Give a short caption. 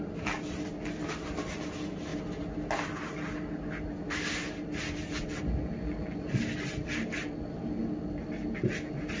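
Thin yufka (phyllo) pastry sheets rustling as they are laid and pressed into a tart pan, and a silicone brush dabbing and spreading melted butter over the dough. The sounds come in short, soft scraping bursts.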